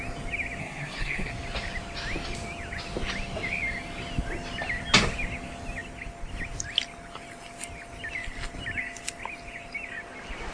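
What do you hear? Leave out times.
Small birds chirping continuously, many short high chirps following one another.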